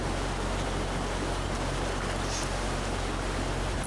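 Stream water flowing over a rocky riffle, a steady rushing. A faint high hiss comes about two and a half seconds in, and a brief louder one near the end.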